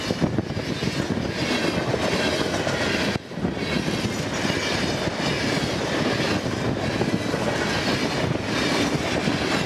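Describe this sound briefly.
Freight train of covered grain hopper cars rolling past: a steady loud rumble and rattle of steel wheels on rail, with repeated clickety-clack as the wheels cross the rail joints.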